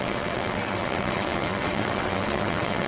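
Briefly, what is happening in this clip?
Metal lathe running steadily, its chuck spinning a round bar while a drill held in the tailstock chuck bores into the bar's end.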